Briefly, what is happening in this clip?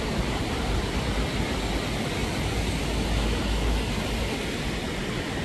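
A swollen river in flood rushing and churning against bridge piers, with heavy rain falling, makes a loud, steady rushing noise.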